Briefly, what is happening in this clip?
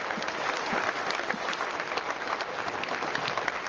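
A large audience applauding, many hands clapping together at once.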